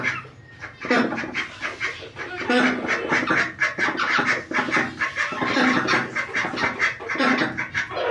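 Hens and a rooster clucking with ducks quacking among them, a steady run of short calls broken by louder, drawn-out calls every second or few.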